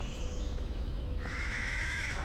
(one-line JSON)
{"title": "near small pond, Piramida, Maribor - walk for Diana and Actaeon", "date": "2013-06-21 06:35:00", "description": "deer, crows, summer solstice morning", "latitude": "46.57", "longitude": "15.65", "altitude": "336", "timezone": "Europe/Ljubljana"}